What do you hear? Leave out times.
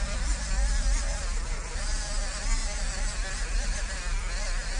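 Small handheld electric rotary tool running with a polishing bit held against an eyeglass lens to buff out scratches: a steady buzz over a low hum, wavering slightly in pitch as the bit is pressed and moved on the lens.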